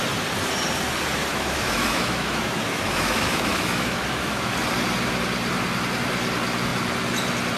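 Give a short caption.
2000 Peterbilt garbage truck's diesel engine running under load as its hydraulics tip the Amrep side-loader body to dump, the engine speed stepping up and down several times.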